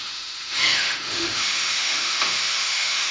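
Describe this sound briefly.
Electric motors and gear trains of a LEGO Technic remote-controlled tracked straddle carrier running as it drives and handles a container: two long stretches of steady high whine, with quieter gear whirring in between.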